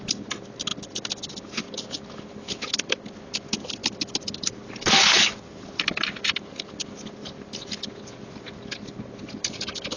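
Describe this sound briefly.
Scissors snipping excess quilt batting away close to a stitched line: many small, quiet snips and scrapes.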